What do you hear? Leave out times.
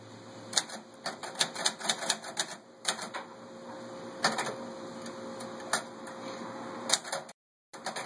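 Manual portable typewriter being typed on: keys and typebars striking the platen in quick, irregular runs of clacks.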